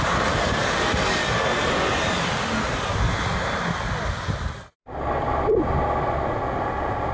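Land Rover Discovery engine pulling the 4x4 through a water-filled ditch, with water splashing around the wheels. After a sudden break about four and a half seconds in, the engine runs on steadily with a short knock.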